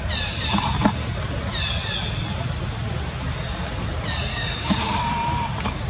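A steady, high-pitched insect drone with three short, falling animal calls: about half a second, two seconds and four seconds in.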